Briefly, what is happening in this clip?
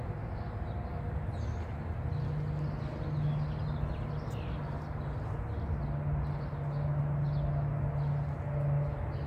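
Small birds chirping in many short, repeated calls over a steady low rumble of outdoor background noise.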